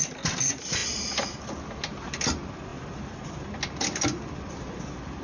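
Old Kubota C-type stationary engine turning over with sharp mechanical clicks, about three or four a second at first and then thinning to a few scattered clicks. There is a short hiss about half a second in.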